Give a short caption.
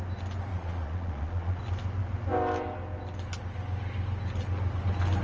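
Lead locomotive's air horn sounding for the grade crossing.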